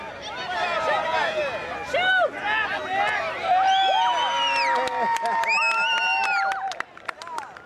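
Young children's high-pitched voices shouting and cheering over one another, with long held yells in the middle. From about seven seconds in, the voices fall away and a run of sharp claps follows.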